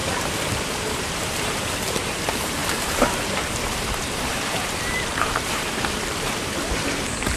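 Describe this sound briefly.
Steady outdoor background hiss, with a few light knocks from camping gear being handled and lifted out of a minivan's cargo area.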